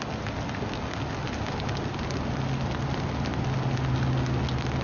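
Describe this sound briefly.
Light rain pattering on the water and the kayak: scattered sharp drop ticks over a steady hiss.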